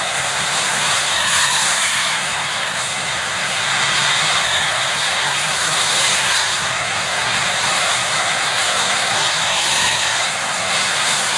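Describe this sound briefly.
Claas Jaguar 980 self-propelled forage harvester working at full load chopping maize: a loud, steady engine drone under the dense rushing noise of the chopper and blower throwing silage out of the spout.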